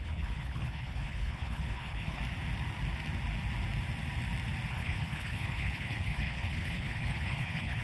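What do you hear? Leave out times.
Twin-engine F/A-18 Hornet fighter jets running on the ground: a steady, loud jet roar with a deep rumble underneath and a hissing upper band, its tone slowly shifting.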